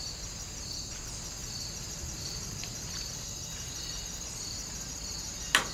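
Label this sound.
cricket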